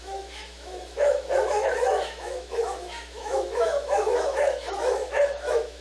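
Dog barking and yipping in rapid, closely packed bursts from about half a second in until near the end.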